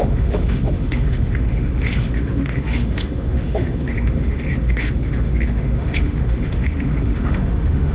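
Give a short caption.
Cat chewing small pieces of raw apple: a run of soft, irregular crunching clicks from its jaws.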